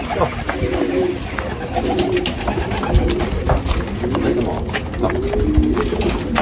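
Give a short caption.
Racing pigeons cooing in the loft, many overlapping coos going on continually, with a few faint clicks scattered through.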